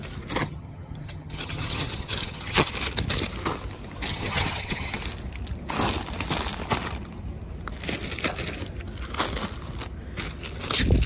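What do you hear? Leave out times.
Plastic snack wrappers, packs of Oreo cookies among them, crinkling and crackling in irregular rustles as the packages are handled and shifted in a heap.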